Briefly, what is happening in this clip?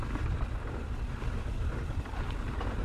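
Wind rumbling on the microphone of a riding mountain biker, with mountain-bike tyres crunching and rattling over loose rock and gravel on a fast trail descent.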